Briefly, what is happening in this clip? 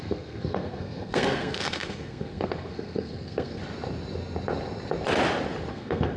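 Fireworks going off.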